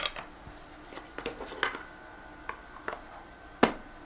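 Trading cards and a small cardboard pack box being handled: a scatter of light clicks and rustles, the sharpest a little before the end.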